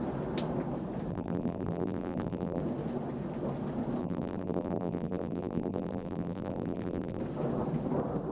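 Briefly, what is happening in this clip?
Thunderstorm with a steady, dense rush of heavy rain.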